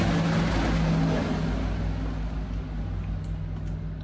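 A motor vehicle passing close by, loudest in the first second and fading away over the rest.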